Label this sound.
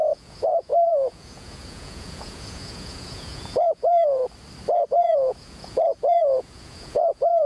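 dove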